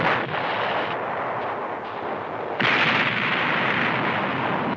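Battle noise: dense, continuous gunfire and explosions, with a fresh louder burst about two and a half seconds in.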